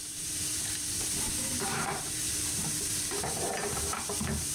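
Floured chuck steaks browning in hot olive oil in a skillet: a steady frying sizzle, with a few light knocks of a utensil about two seconds in and again a little before the end.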